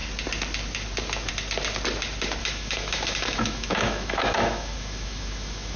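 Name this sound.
typewriter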